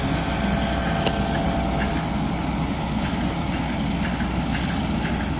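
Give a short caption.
Mobile crane's diesel engine running steadily while it hoists a curved steel tank shell plate, with a steady whine over the low engine hum.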